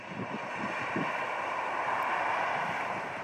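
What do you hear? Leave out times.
Diesel High Speed Train led by a Class 43 power car approaching and passing at speed.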